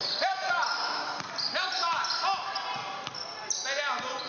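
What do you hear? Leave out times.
Basketball being dribbled and bounced on a hardwood gym floor during a game, with players' indistinct shouts and calls.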